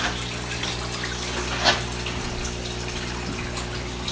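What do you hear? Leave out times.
Steady pump-driven running water, trickling and bubbling, over a steady low electric hum.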